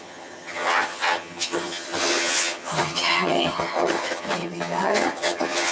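A white cardboard box being handled by hand, its flaps pulled open with a run of short scrapes, taps and paper rustles. A soft voice murmurs briefly twice.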